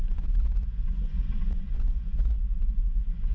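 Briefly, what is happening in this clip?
2019 Jeep Wrangler JL driving off-road: a loud, steady low rumble from the engine and tyres, with scattered short knocks and clicks throughout.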